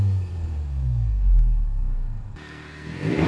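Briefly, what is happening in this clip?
Honda Civic Sport hatchback's 1.5-litre turbocharged four-cylinder on its stock exhaust, cold-started: it catches at once and holds a steady fast idle.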